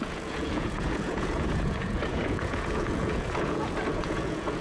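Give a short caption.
Propain Ekano electric mountain bike ridden down a trail.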